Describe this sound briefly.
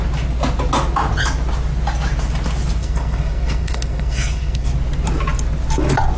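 Scattered light clicks and rustles of handling as a steel tape measure is fetched and pulled out across an LED light bar.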